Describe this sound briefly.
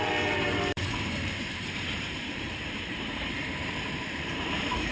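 Norfolk Southern freight train's diesel locomotive horn blowing at a grade crossing.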